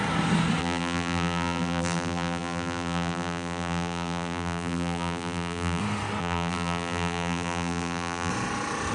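A steady engine running, from a vehicle or machine that cannot be seen, with a brief sharp click about two seconds in.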